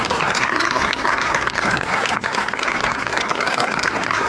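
Theatre audience applauding steadily, a dense mass of clapping hands.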